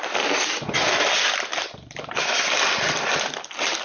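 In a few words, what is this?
packaging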